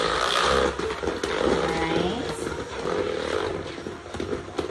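Cordless hand mixer running steadily, its beaters creaming butter and shortening together.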